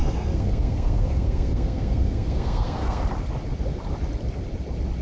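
Wind rumbling on the microphone over the wash of waves along the shore, a steady, uneven low rumble.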